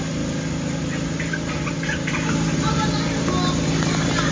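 Steady engine hum, like a motor running at idle, with a few faint high chirps over it.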